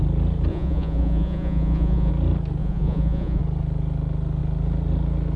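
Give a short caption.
Suzuki Smash Revo's small single-cylinder four-stroke engine running steadily under load, climbing a loose, rocky dirt trail, with light rattling from the bike over the stones.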